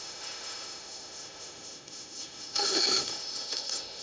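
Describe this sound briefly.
Rubbing and scraping on the newspaper-covered tabletop close to the camera, from handling a rock and paintbrush while painting.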